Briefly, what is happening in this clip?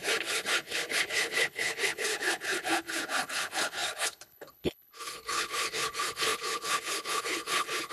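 Hand saw cutting through round wooden poles in steady back-and-forth strokes.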